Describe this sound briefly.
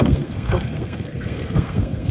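Wind buffeting the microphone and water moving against a small fishing boat's hull, with a few scattered knocks.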